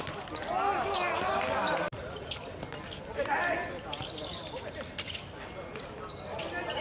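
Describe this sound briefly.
Players and onlookers shouting and calling across a football match, with scattered thuds of the ball being kicked on a hard court.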